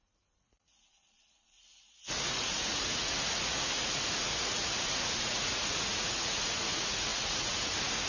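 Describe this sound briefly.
Pigeon pressure cooker whistling.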